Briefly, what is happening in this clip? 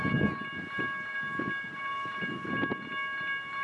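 Freight train heard out of sight: a steady high whine of several tones over an uneven rumble.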